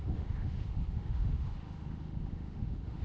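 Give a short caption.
Wind buffeting the microphone on a trolling boat under way: a loud, uneven low rumble.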